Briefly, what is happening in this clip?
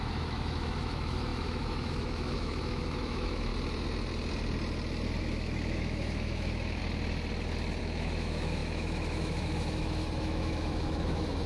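Sonalika DI 745 III tractor's three-cylinder diesel engine running steadily under load, driving a Shaktiman rotavator that churns the soil.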